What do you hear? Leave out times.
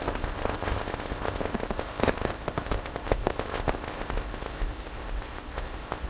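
Tropical rain falling steadily, with many close, irregular drops tapping over the hiss of the downpour.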